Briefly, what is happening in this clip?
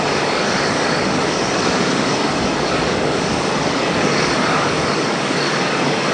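Jet airliner engines running steadily at a distance, a continuous rushing noise with a faint high whine, as a Boeing 737-800 taxis and lines up for takeoff.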